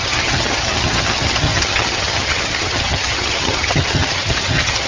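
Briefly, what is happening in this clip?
Steady rain falling on wet foliage, with scattered close drops ticking.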